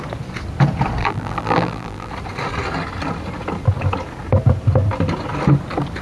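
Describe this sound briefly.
A plastic water jug holding live fish and crabs being handled: scattered knocks and light splashing.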